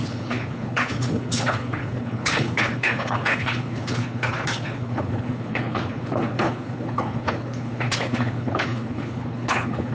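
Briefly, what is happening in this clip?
LG Mega Capacity clothes dryer running with a steady hum as its drum tumbles a load of stuffed animals, which knock and clatter irregularly against the drum and glass door.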